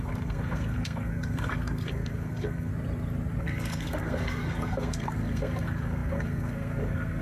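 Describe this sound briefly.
Water sloshing and trickling, with many small splashes over a steady low rumble.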